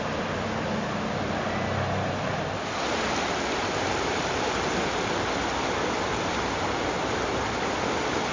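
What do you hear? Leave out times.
Fast-flowing Barwon River floodwater rushing and churning in a steady wash of noise.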